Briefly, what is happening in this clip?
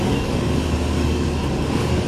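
Interior of a 2012 NABI 416.15 transit bus.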